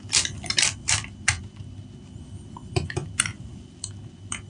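Light, sharp clicks and taps of hands handling a laptop motherboard in its plastic case. They come in a quick cluster in the first second and a half, again around three seconds in, then twice more singly.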